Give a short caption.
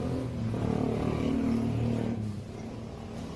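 A moving car's engine and road noise.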